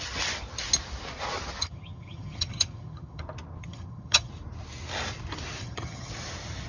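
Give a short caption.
Hand-tool handling noise under a car at the oil drain plug: metal clinks of a combination wrench and scrapes against a plastic drain pan and concrete.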